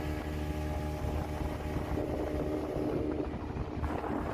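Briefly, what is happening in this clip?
Speedboat engine running steadily at speed, a low hum with wind buffeting the microphone and water rushing past.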